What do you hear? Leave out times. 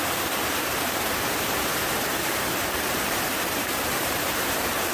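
Mountain stream rushing and splashing through a narrow rock gorge.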